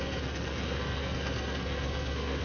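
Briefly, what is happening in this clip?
Kitfox light aircraft's Rotax 912 flat-four engine and propeller running steadily, heard from inside the cockpit: a loud, even engine sound with no change in pitch.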